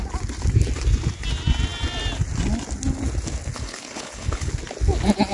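Goat bleating: one high, quavering call about one and a half seconds in, over a steady low rumble.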